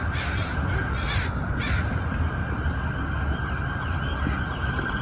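A crow cawing in a series of harsh calls, about two a second, that stops about two seconds in, over a steady low rumble.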